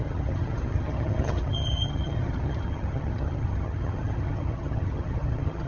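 Wind buffeting the microphone over steady rolling noise while riding an e-bike, with a click and a short high ring about a second in.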